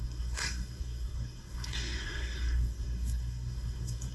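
Two sharp clicks about a second and a half apart, the second followed by a short rustle, as a plastic pack of circle hooks is handled and opened. A steady low hum runs underneath.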